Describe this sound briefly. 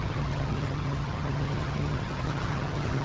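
Pacific surf breaking on a sand-and-rock beach.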